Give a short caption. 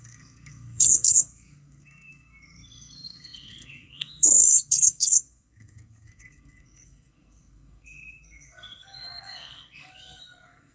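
Blue-crowned hanging parrot (serindit) calling.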